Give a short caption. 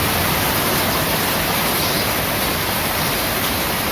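Steady rain falling on a corrugated roof, an even hiss throughout.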